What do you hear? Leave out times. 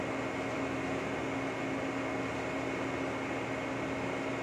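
Portable line boring machine running steadily, its boring bar turning as it cuts an excavator quick-attach pin bore: a constant motor hum with a few steady tones.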